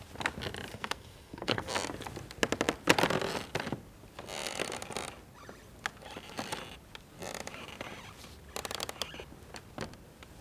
Nördliche Innenstadt, Potsdam, Germany - 2016-08-31 Alter Markt Potsdam FH Altbau Bibliothek Boden 07.15Uhr
As Peter mentions below: Creaky floor of the disused library/sports hall in the building of the University of Applied Sciences (also hosting a gallery, and the ZeM for a while), formerly the "Institut für Lehrerbildung" (GDR). I was walking over the wooden floor without shoes. Today, in April 2019, the whole building is already demolished in order to redesign Potsdam's new 'historical' inner city.
[Beyerdynamic MCE 82, Sony PCM-D100]